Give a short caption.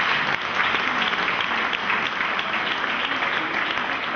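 Applause.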